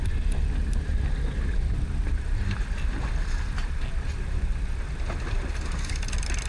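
Steady low wind rumble on the microphone aboard a boat at sea, with a few faint clicks. From about five and a half seconds in, a hiss with a fine rapid buzz joins it and builds toward the end.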